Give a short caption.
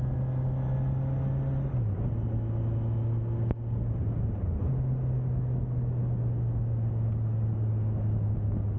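Suzuki GSX1250FA's inline-four engine running at speed over steady wind and road noise.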